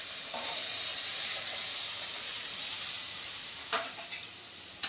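Cooked toor dal poured into hot oil and fried tomato masala in a pressure cooker, setting off a loud sizzle that swells over the first couple of seconds and then dies down. A few short clinks of the steel ladle against the pot near the end.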